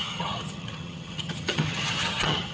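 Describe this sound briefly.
Kitchen utensil handling.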